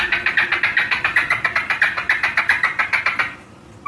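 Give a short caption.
Cockatiels chattering in a long run of fast, rapidly pulsed notes, with a livelier warbling stretch early on. The chatter ends in two short, loud rising chirps.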